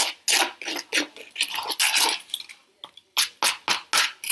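Irregular clicks, taps and scrapes of a spoon, a small cardboard box and wooden mixing bowls being handled, with short crunchy rustles between them.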